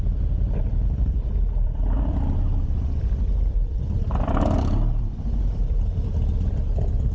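2004 Harley-Davidson Dyna's Twin Cam 88 V-twin running under way through a 2-into-1 exhaust, with a brief rise in the engine note about four seconds in.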